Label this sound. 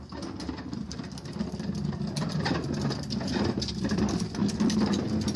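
garbage bin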